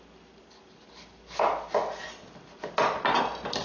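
Chef's knife cutting a yellow summer squash lengthwise in half on a wooden cutting board: three sharp knocks of wood and blade, the first about one and a half seconds in, after a quiet start.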